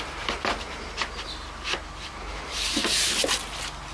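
Handling noise from fitting a plastic vacuum tube onto a Stihl handheld blower-vac: a few sharp plastic clicks and knocks, and a short scraping rustle about three seconds in.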